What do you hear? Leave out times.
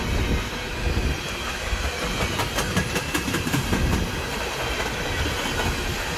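Freight train of open-top coal cars rolling past at close range: a steady rumble of steel wheels on rail, with repeated clacks as the wheels cross the rail joints.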